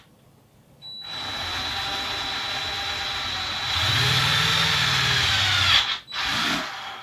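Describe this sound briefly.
Cordless DeWalt impact driver with a drill-chuck adapter spinning a step bit into a hollow plastic lure body, drilling a 1/4-inch hole.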